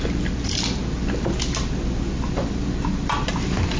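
A few faint, sharp clicks and ticks, spaced irregularly, as a drink is sipped through a straw from a large glass, over a low steady room hum.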